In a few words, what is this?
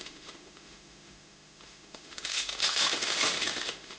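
card pack wrapper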